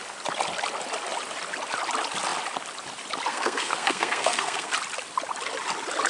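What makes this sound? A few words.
canoe paddles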